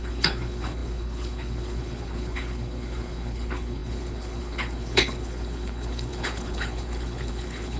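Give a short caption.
Wooden spatula stirring a beef, onion and tomato masala in a stainless steel pot, the mixture sizzling, with a few sharp taps of the spatula against the metal.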